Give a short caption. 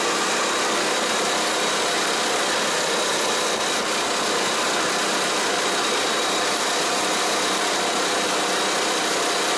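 The small engine of an AP1 riding pesticide sprayer running steadily while the machine drives along crop rows spraying, heard close up from the operator's seat.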